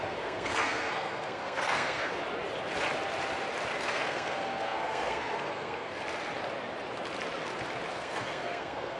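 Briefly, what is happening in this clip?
Ballpark crowd ambience.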